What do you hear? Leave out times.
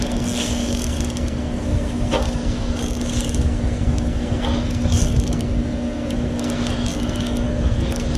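Steady low rumble with a constant low hum, broken by a few scattered light clicks.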